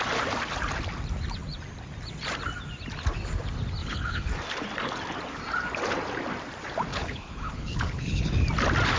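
Several bursts of water splashing, the loudest near the end, as mugger crocodiles lunge and snap at fish in shallow water. Short bird calls sound in between.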